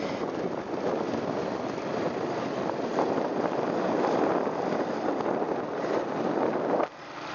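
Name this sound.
wind noise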